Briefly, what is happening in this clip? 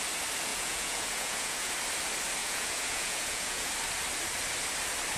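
Heavy rain pouring down in a steady, dense hiss.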